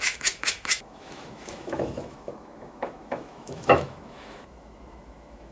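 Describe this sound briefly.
Hand tools working wood at a workbench.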